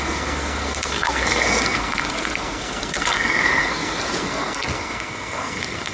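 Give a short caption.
Frogs calling across a lake.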